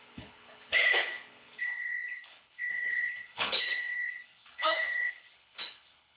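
Microwave oven beeping four times, long even beeps about a second apart, the usual signal that its cooking cycle has finished. Short knocks and clatters fall around them, the sharpest just before the third beep.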